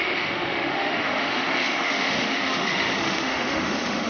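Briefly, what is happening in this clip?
Jet engines of a Citilink Airbus A320 on final approach as it passes low overhead to land: a loud, steady rushing noise with a high whine.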